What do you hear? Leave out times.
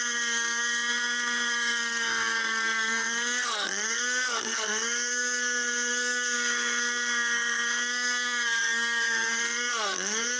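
Stihl two-stroke chainsaw running at full throttle while ripping lengthwise through a log.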